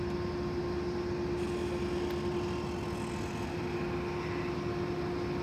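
Steady loud mechanical drone with a constant hum, from machinery running on an airport apron beside a parked turboprop airliner.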